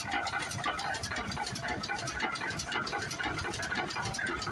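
Vintage tractor engine running with a fast, steady clatter.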